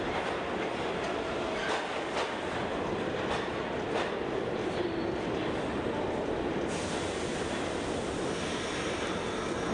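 New York City Subway R46 train running into the station with a steady rumble and wheels clacking over rail joints, its noise easing as it slows to a stop in the second half.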